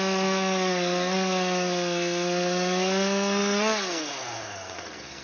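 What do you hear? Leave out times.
Stihl two-stroke chainsaw running at full throttle while cutting through a log, its pitch sagging a little under load.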